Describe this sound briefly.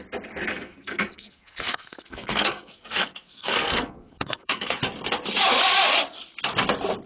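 Close, irregular rustling, scraping and knocking as laundry fabric is handled and moved about.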